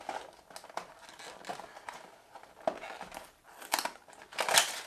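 Paper gift wrapping crinkling as it is pulled off a small box by hand, in irregular crackles, the loudest two near the end.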